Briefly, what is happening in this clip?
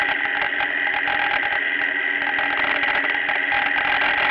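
Motorcycle running at steady road speed, its engine drone mixed with a constant rush of wind and road noise, heard from a camera mounted on the bike.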